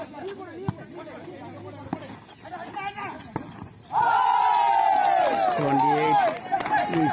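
Volleyball rally on an outdoor dirt court: the ball is struck a few times with sharp slaps, then about halfway through loud shouting and yelling from players and onlookers breaks out as the point is won, lasting about three seconds.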